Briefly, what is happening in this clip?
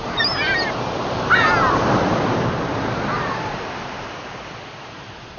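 Seaside ambience.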